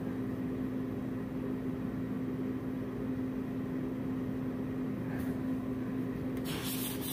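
Steady background hum with a constant pitched drone, like a running appliance or room equipment, and a brief soft rustle near the end.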